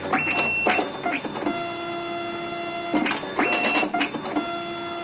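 Zebra ZXP3 dye-sublimation card printer at work: clusters of clicks and clacks from its mechanism, with two spells of steady motor whine lasting a second or two each, as it moves its multi-panel colour ribbon and prints a card.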